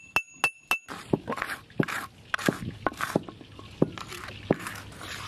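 A brass plate ringing under four quick taps as ground spice is knocked out of a pot, then rhythmic rough scraping strokes, about three a second, of a hand stone crushing garlic into paste on a grooved stone grinding slab (sil).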